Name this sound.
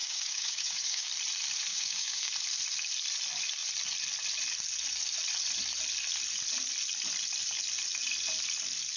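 frying oil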